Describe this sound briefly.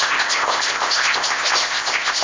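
A congregation applauding.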